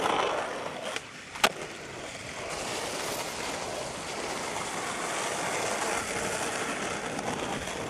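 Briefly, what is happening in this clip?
Skateboards rolling on asphalt and concrete, with the scraping of trucks grinding along a metal handrail and a ledge. Sharp cracks of tail pops and board landings come several times.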